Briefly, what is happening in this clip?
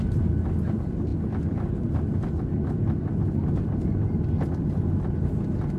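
Cabin noise inside a taxiing Boeing 737-700: a steady low rumble from its CFM56 engines and the rolling landing gear, with a few light knocks and rattles.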